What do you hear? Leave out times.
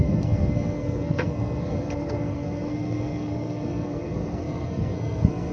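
JCB backhoe loader's diesel engine running with a steady hum while the backhoe bucket digs loose gravel. Scattered knocks sound through it.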